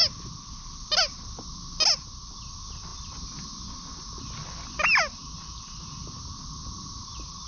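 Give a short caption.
Rubber squeaky toy squeaking as a dog bites and chews it.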